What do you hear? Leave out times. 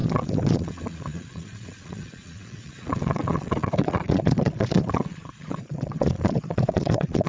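Steel hardtail mountain bike (Chromag Rootdown) rolling fast down a dirt singletrack: tyres crunching over dirt and roots, with the chain and bike rattling and clicking over bumps and wind rushing over the camera microphone.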